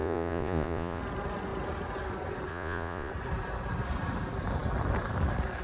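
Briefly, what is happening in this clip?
Steady rumble of vehicle traffic.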